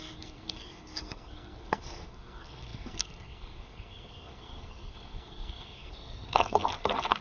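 Beer poured from a glass bottle into a tall glass, starting near the end: a loud spell of glugging and splashing as the glass fills.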